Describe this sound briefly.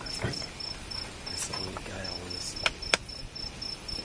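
Night insects calling.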